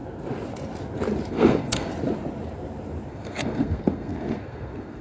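Gloved hands handling a fishing lure: light rustling with a few sharp clicks, the loudest a little under two seconds in.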